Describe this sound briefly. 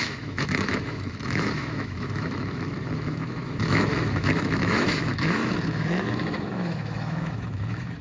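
NASCAR stock car's V8 engine running and being revved up and down over and over, its pitch rising and falling with each blip.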